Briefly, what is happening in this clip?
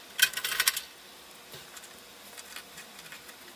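Hand screwdriver turning screws into the perforated metal top cover of a Heathkit SB200 linear amplifier: repeated short bursts of metal-on-metal scraping and clicking, with small metallic clinks.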